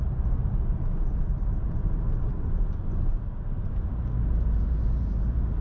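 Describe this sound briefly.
Porsche 718 Boxster S's turbocharged flat-four engine running while the car is driven, a steady low rumble mixed with tyre and road noise.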